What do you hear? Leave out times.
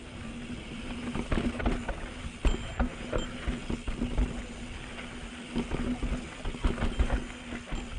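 Mountain bike rattling over a rocky trail, with frequent knocks and clicks from the bike and a steady buzzing tone that breaks off now and then, over low rumbling noise on the camera mic.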